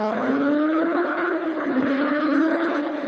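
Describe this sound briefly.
Osella PA9/90 sports-prototype race car engine at full throttle, its pitch climbing through each gear and dropping sharply at every gear change, a dozen or so shifts in all.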